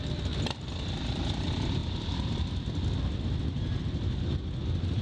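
Quad bike engines idling, a steady low rumble with hiss, with a sharp click about half a second in and a faint rising rev from another engine shortly after.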